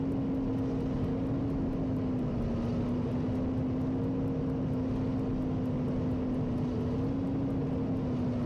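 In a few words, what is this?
tractor engine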